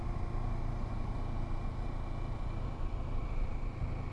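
Motorcycle engine running steadily while riding along at street speed, a constant deep low rumble.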